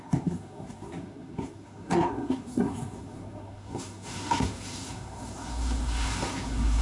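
Handling noise from a double-sided wall clock with a metal bracket being turned over and worked apart: a few sharp knocks and clicks of plastic and metal, the loudest about two seconds in. Near the end comes a longer rustling with a low rumble.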